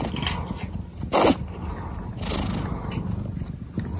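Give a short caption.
A grey kitten purring steadily while it is stroked on the head and neck.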